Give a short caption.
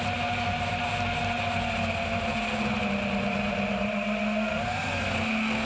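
Brushless motors and propellers of a Martian 210 FPV racing quadcopter, heard through its onboard camera: a loud, steady buzzing hum over a rush of air.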